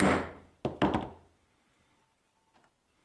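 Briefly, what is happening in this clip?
Mallet striking a four-prong leather stitching chisel, driving it through sheath leather laid on a wooden block to punch stitch holes.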